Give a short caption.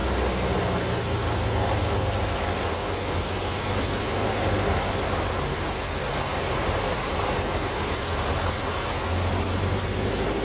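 Cockpit noise of an RV-4 light aircraft landing: the piston engine and propeller running under a heavy rush of airflow.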